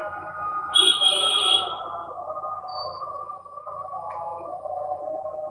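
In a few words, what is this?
hum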